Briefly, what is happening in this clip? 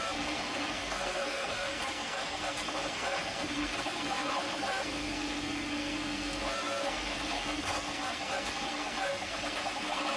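Prusa MK4 3D printer printing at high speed: its stepper motors whine in short tones that change pitch with each move, over a steady hiss.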